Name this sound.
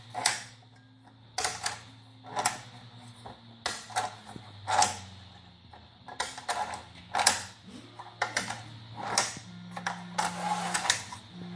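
spring catch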